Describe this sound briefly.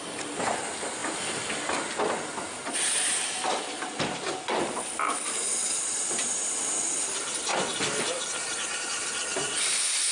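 Narrow-gauge steam locomotive working with its cylinder drain cocks open: steam hissing with irregular chuffs.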